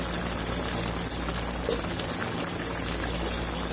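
A spicy braise of Atka mackerel and potatoes bubbling at a simmer in a pot, over a low steady hum. One brief click comes a little over one and a half seconds in.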